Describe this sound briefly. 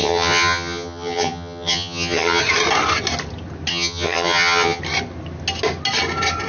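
A utensil stirring liver and potato curry in a metal pressure cooker pot: about four scraping strokes through the gravy, with a few sharp knocks against the pot.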